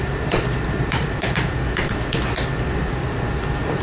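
Computer keyboard typing: about ten separate keystrokes at an uneven pace, stopping about three seconds in.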